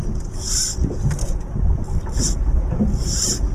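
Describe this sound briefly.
Wind buffeting the microphone with a steady low rumble.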